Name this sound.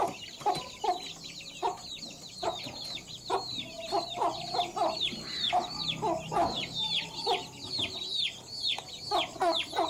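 chicken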